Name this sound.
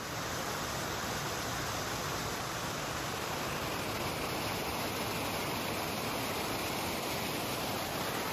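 river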